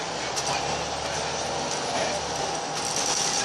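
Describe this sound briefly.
Inside a Scania L94UB Wright Solar single-deck bus on the move.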